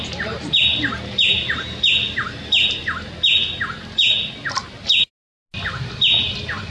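A bird calling over and over, each call a short whistle dropping in pitch, about one and a half calls a second. The sound cuts out completely for half a second just past the middle.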